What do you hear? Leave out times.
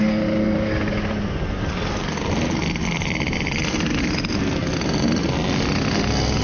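Yamaha RX-King 135 cc two-stroke single-cylinder motorcycle engine on the move. Its pitch rises and falls again and again as it revs and changes gear. Other motorcycles are riding close by.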